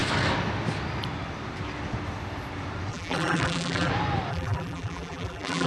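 Aerial fireworks shells bursting overhead: a sharp bang about three seconds in and another near the end, each followed a moment later by a second, duller boom.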